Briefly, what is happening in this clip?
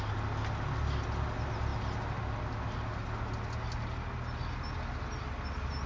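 Tractor diesel engine running steadily, swelling a little a few times. Faint, evenly spaced high ticks run on top through most of it.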